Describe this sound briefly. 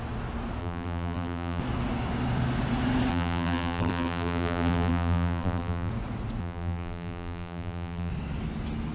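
Road traffic.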